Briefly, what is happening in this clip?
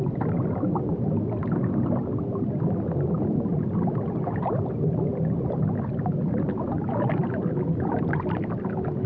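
Aquarium water bubbling and gurgling: a steady low rumble dotted with many small pops.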